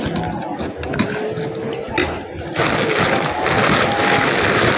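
A metal spoon clicks against a plate a few times, then from about three seconds in a plastic bag of krupuk crackers is handled, crinkling and rustling steadily.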